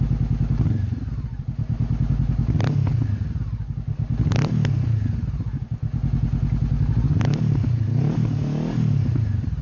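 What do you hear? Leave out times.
2017 Honda CBR500R's parallel-twin engine through a Yoshimura R77 slip-on exhaust with the baffle removed.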